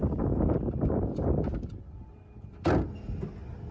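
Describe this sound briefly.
Boot lid of a Toyota Vios sedan being shut.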